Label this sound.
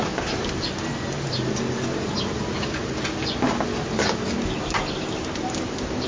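wood fire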